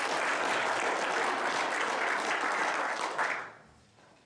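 A room of people applauding; the clapping stops quickly about three and a half seconds in.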